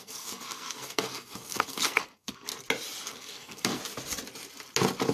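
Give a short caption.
A cardboard shipping box being torn open by hand.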